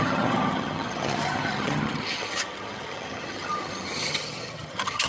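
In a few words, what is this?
car armrest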